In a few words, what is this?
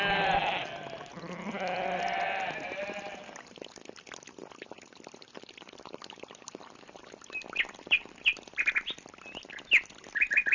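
goat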